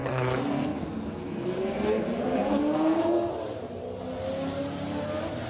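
A car engine accelerating, its pitch climbing steadily, falling back at a gear change about three seconds in, then climbing again.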